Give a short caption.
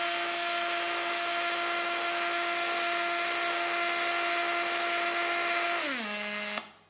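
Pulsed MIG welding arc on aluminium, from an EWM Titan XQ puls welder: a steady crackling hiss with a constant buzzing hum.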